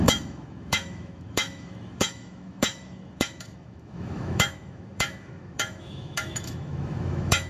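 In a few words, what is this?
hammer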